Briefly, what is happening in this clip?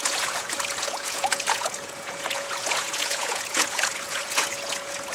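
Water splashing and trickling against the hull of a sailing kayak under way, with irregular small clicks and knocks.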